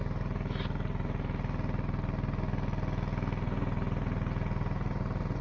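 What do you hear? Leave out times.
Small boat's motor running steadily at trolling speed, an even low hum that does not change in pitch.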